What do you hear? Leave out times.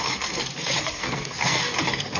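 Industrial refrigerator shredder running, its cutters tearing and crushing a refrigerator's sheet-metal cabinet and foam insulation: continuous grinding and crunching with metallic clatter, in louder and quieter stretches.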